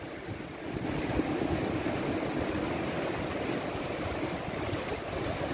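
Sea surf breaking and washing up a sandy beach, a steady rushing wash, with wind buffeting the microphone around the start.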